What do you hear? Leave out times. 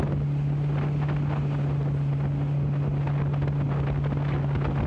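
Mercury outboard jet motor running steadily under way at about 20 mph, with wind buffeting the microphone and water rushing past the hull.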